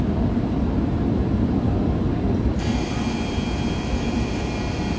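Shinkansen bullet train approaching the platform: a steady rushing noise, with a high hiss joining suddenly about halfway through.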